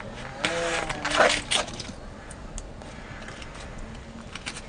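A cardboard shipping box being handled and cut open with a craft knife: scraping and rustling of cardboard and packing tape. It is loudest about half a second in and again near the end.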